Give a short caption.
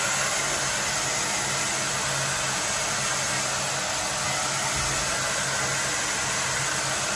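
Handheld hair dryer running steadily close by as it dries a small dog's wet coat: a continuous rush of air over a low motor hum.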